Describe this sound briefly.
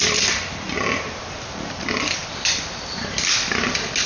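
Fallow deer bucks fighting in the rut: their antlers clatter and knock together in irregular bursts of sharp clicks, with low grunting groans in between.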